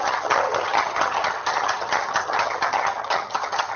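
Congregation applauding: many hands clapping together.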